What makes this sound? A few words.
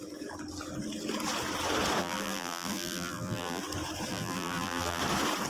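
water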